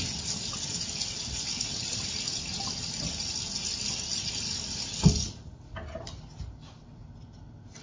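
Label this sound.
water tap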